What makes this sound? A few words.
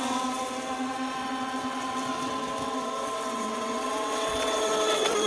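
RC boat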